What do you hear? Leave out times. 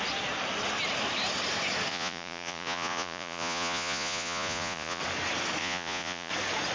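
Steady outdoor street ambience: a wash of crowd chatter mixed with traffic.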